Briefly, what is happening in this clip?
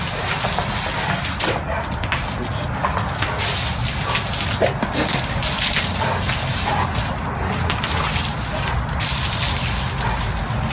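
Water from a garden hose.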